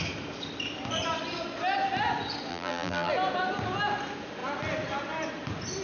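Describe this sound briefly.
Basketball bouncing on a hardwood gym floor during play, with players' indistinct calls in an echoing hall.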